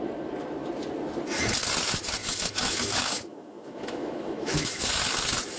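MIG welder arc crackling while tack-welding vintage cutlery spoons together, in two bursts: one of about two seconds starting about one and a half seconds in, and another starting near the end.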